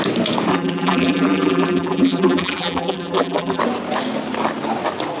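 Close-miked chewing and crunching of crisp raw vegetables and bamboo shoots, with irregular sharp snaps and mouth clicks. Under it is a low steady hum that stops about four and a half seconds in.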